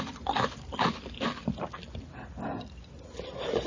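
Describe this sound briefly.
Close-miked chewing of lobster meat, with wet mouth sounds and a dense run of small clicks. Fingers picking and scraping at the cooked lobster shell mix in.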